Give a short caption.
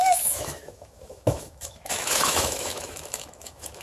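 Clear plastic bag crinkling in irregular spells as it is handled and opened.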